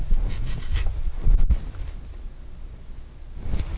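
Handling noises at a painting desk: low thumps and soft rubbing as a sheet of watercolour paper is shifted on the tabletop, with a sharp click about one and a half seconds in.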